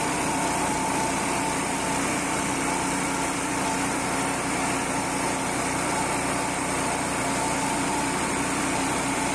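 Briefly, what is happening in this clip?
Small engine-driven dry-leaf shredder running steadily at constant speed while chopping dry leaves fed into its hopper, with two or three brief sharp ticks.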